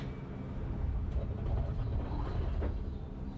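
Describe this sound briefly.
Keihan 8000 series electric train running, heard from inside the front car.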